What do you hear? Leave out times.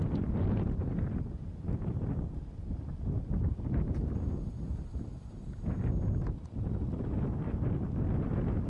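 Gusty wind blowing across the microphone: a low rushing noise that keeps swelling and easing.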